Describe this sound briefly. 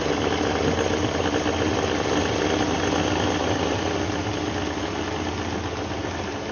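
Freshly rebuilt Tohatsu 50 two-stroke three-cylinder outboard running steadily at a fast idle of about 1500 rpm in neutral.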